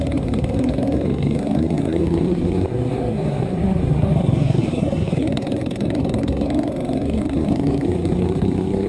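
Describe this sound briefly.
Rental go-kart's engine heard close up from on board, revving up in long rising sweeps on the straights and dropping back for the corners, several times over, over a steady low rumble.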